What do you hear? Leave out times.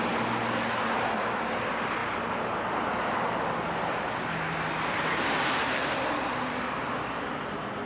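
Road traffic.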